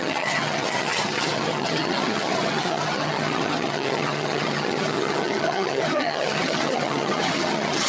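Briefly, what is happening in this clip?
Indistinct background voices of people talking.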